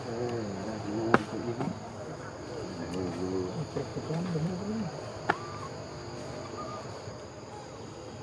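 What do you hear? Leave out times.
Steady, high-pitched chorus of insects.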